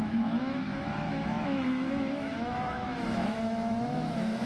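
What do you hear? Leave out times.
A pack of autograss racing cars running flat out on a dirt oval, several small engines revving together. Their pitch keeps rising and falling as the drivers accelerate and lift through the bends.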